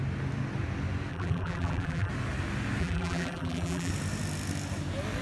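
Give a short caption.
Steady road traffic with a motor vehicle engine running close by, a continuous low hum.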